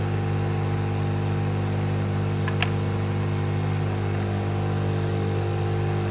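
Steady electrical hum with no change in pitch or level. About three seconds in comes one light click, the phone's plastic back cover snapping onto its frame as it is pressed down.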